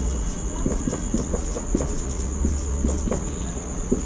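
Marker pen writing on a whiteboard: short scratchy strokes at uneven intervals. A steady high-pitched chirring hum runs underneath.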